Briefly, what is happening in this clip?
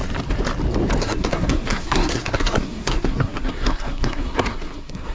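Electric mountain bike descending a loose, rocky trail: tyres crunching over stones, with many sharp clacks of stones kicked up against the frame and bottom bracket, over a steady wind rumble on the microphone.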